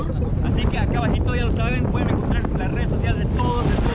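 Strong wind buffeting the microphone, a loud steady low rumble, with a person's voice talking through it.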